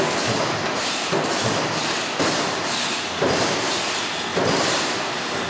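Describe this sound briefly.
Oil filter production-line machinery running: a continuous mechanical din with frequent clanks and knocks.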